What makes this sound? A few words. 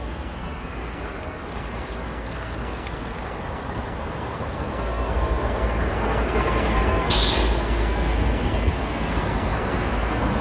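road traffic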